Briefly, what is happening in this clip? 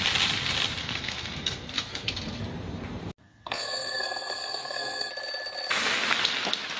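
Small candies pouring and rattling onto a wooden tabletop.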